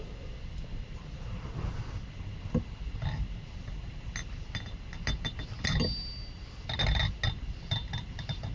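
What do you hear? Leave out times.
Scissors snipping the loose twine ends off a cord-wrapped handle.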